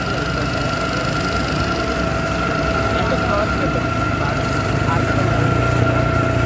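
A vehicle engine idling steadily, with a low rumble and a constant high whine, while people talk over it.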